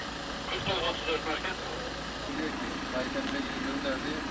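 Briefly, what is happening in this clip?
Steady hum of an idling vehicle engine.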